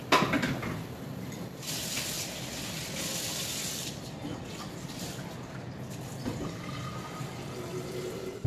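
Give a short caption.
Kitchen tap running into the sink while dishes are washed by hand.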